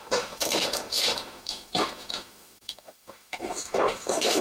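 Sheet of paper crinkling and rustling as it is pressed and folded by hand around a bike frame tube, in faint, irregular short bursts.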